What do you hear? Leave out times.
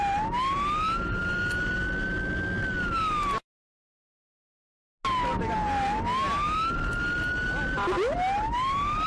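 Police car siren wailing in slow rising and falling sweeps over engine and road noise, heard from inside the car.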